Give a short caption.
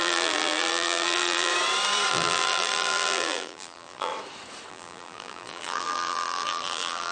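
Electric drive motor and gearbox of a radio-controlled model truck whining as it drives, the pitch wavering with the throttle.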